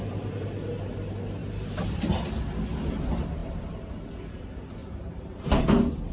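Stainless-steel sliding doors of a 1999 Schindler Mobile 630 lift closing over a steady low hum, ending near the end with a loud clunk as the panels meet.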